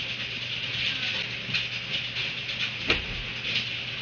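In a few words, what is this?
donkey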